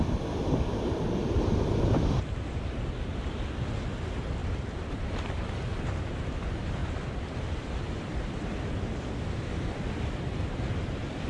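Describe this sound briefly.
Surf breaking and washing over a rocky reef, with wind buffeting the microphone.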